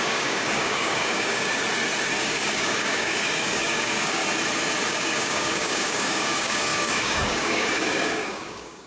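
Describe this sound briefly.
Handheld hair dryer blowing steadily, with a whirring hum, through hair held up on a round brush.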